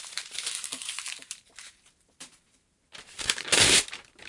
002 - Rip Page From Notebook & Toss in Trash
Field-Recording, Rustle, Crinkle, Paper, Rip